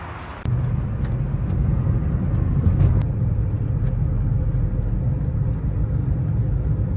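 Steady low rumble of a car driving, heard from inside the moving car. It starts suddenly about half a second in, after a quieter steady hiss.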